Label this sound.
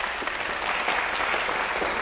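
applause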